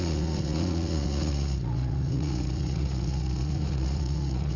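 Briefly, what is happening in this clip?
ATV engine heard close up from on board, running under changing throttle so its pitch keeps rising and falling.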